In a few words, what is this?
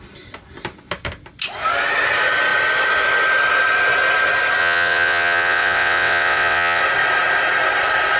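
hair dryer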